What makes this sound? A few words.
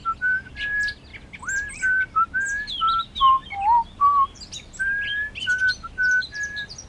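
whistled call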